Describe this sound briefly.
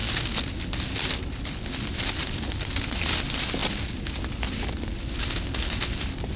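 Dry leaves and twigs rustling and crackling as Jack Russell terriers dig and push through a brush pile.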